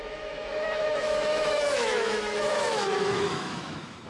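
A racing motorcycle's engine at high revs going by on a road course, growing louder, then its note dropping in pitch in two steps about two and three seconds in.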